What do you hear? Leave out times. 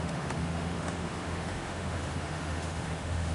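A vehicle engine idling.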